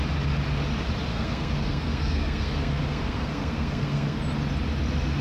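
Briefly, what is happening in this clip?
Boeing 787-8's Rolls-Royce Trent 1000 turbofan engines running steadily at low taxi power as the airliner taxis, a continuous jet engine hum and hiss.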